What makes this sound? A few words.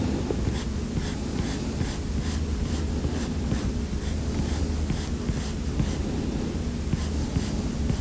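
stylus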